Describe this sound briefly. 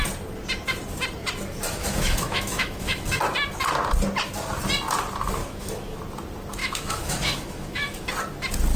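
White zebra finches fluttering their wings in a wire cage, with scattered clicks and knocks as they hop and land.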